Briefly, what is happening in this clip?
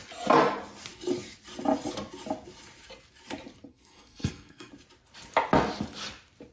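Hands winding a starter rope onto the open rope-start pulley of a 1957 Craftsman two-stroke mower engine: light clicks and knocks of rope and metal.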